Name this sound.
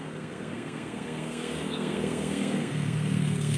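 vehicle engine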